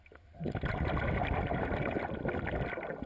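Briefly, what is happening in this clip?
Scuba diver breathing through a regulator underwater.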